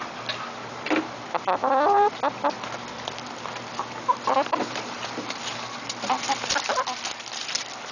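Chickens clucking in short bursts: a run of clucks from about a half to two seconds in, another couple near the middle, and fainter ones later.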